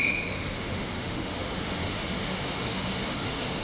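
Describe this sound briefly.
JR West 700 series 'Rail Star' Shinkansen train moving along the platform, a steady rushing noise of the passing cars.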